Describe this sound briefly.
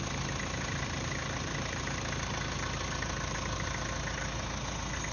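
Kubota M9000's four-cylinder diesel engine running.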